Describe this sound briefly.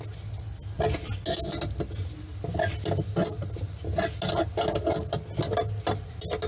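Irregular metallic clicks and clinks of the centre bolt of a homemade bushing puller being turned down with a wrench and by hand, over a steady low hum. The bolt presses on the washing machine's transmission shaft to draw out a stuck agitator bushing.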